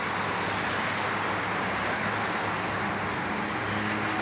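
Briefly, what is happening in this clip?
Light propeller airplane taking off at full power.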